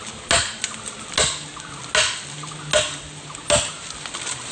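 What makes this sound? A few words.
machete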